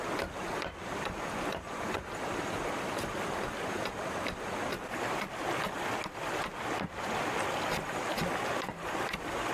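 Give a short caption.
Steady rushing noise like rain or running water.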